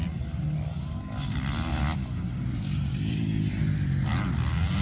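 MX2 motocross bikes racing, their engines revving up and down in pitch as they ride the track.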